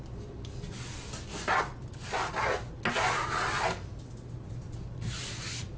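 A person blowing several puffs of breath onto a phone's bare mid-frame, each a breathy hiss under a second long, to clear away leftover glass dust before a new screen goes on.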